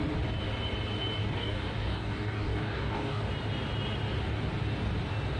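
Steady low hum and noise of the room, with a single knock just after the start as dumbbells are picked up.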